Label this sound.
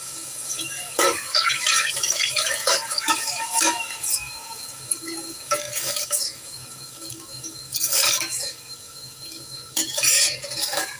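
frying coconut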